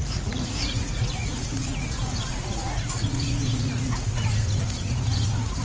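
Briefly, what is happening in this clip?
Indistinct voices of people talking over steady background noise.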